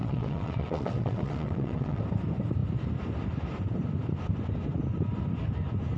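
Passenger train running at speed, heard from inside the coach: a steady rumble and rattle of the wheels on the track.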